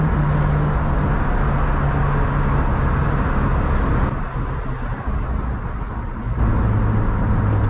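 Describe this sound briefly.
Toyota AE86 with a SACLAM exhaust accelerating at full throttle, heard from inside the cabin with the windows open.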